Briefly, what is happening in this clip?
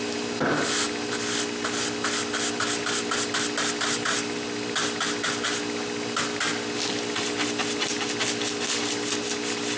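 Wide flat paintbrush scrubbing and dabbing oil paint on a canvas and a paper palette: faint rubbing strokes and a run of light taps.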